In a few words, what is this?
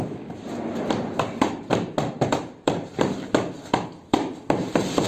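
tile tapping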